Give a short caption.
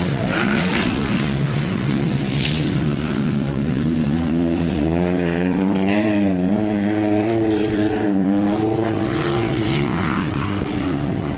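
Motocross bike engines revving, their pitch climbing and falling with the throttle.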